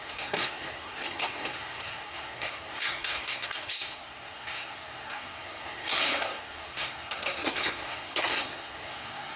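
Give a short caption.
Irregular clinks and knocks of metal camp cookware and utensils being handled, some with a short ringing tail, over a steady background hiss.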